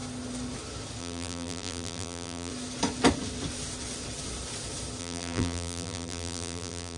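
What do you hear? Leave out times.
Onion, carrot and pork sizzling as they stir-fry in a frying pan over a portable gas burner, turned with chopsticks that now and then knock sharply on the pan. A steady low hum runs underneath.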